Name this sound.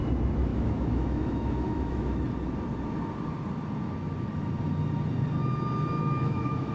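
music drone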